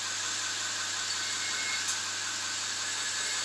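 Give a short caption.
Electric belt grinder running with a steady motor hum while forged steel is ground against the abrasive belt, a loud hissing grind.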